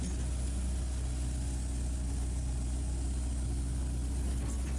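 Heavy diesel engines of a mud-stuck crate truck and a tracked excavator running steadily at a low, even idle.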